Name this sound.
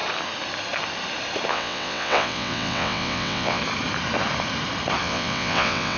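footsteps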